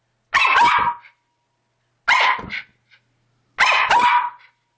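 Large inflatable ball being smacked back and forth in play with a small dog: three sharp hits about a second and a half apart, each with a brief hollow ringing.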